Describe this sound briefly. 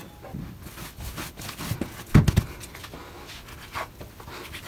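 Stainless steel mixing bowl knocking against a granite countertop as bread dough is tipped out of it.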